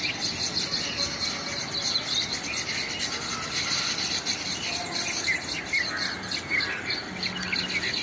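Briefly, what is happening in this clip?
A colony of baya weavers chattering and chirping, many small calls overlapping, swelling in louder spells now and then.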